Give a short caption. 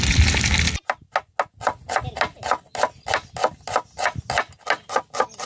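Quail deep-frying in hot oil in an iron kadai, a steady sizzle.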